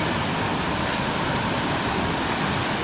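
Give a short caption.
Stream water rushing steadily, a full even wash of water noise.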